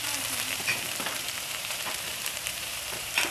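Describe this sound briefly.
Beef slices sizzling on a hot grill pan, a steady frying hiss, with a few sharp clicks.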